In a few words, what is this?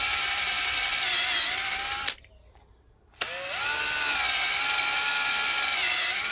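cordless drill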